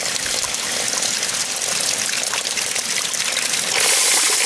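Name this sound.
running water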